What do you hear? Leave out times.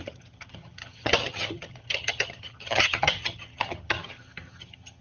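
Stiff clear plastic clamshell packaging crackling, crinkling and snapping as it is pried apart and cut open with scissors. There are a few louder knocks where the freed pieces are set down on a table.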